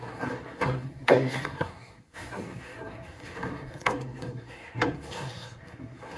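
Handling noise inside a wooden model-airplane fuselage: a push rod scraping and knocking against the plywood formers as it is fed through, with scattered sharp knocks and rubbing over a low steady hum.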